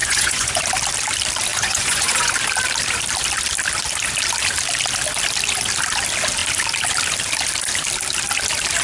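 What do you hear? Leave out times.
Shallow forest creek trickling over stones: a steady splashing hiss with many small plinks and drips.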